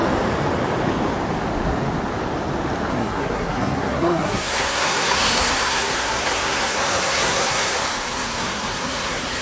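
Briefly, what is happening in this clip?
Floodwater rushing through a swollen creek running about nine feet deep.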